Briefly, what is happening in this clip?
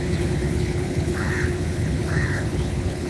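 Railway station ambience: a steady low rumble of an idling diesel locomotive.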